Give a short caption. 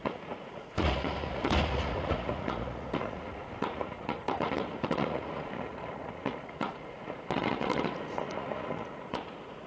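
Aerial fireworks display.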